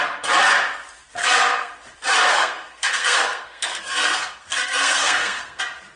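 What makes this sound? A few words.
shovel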